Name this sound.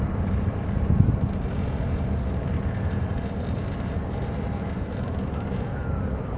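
engine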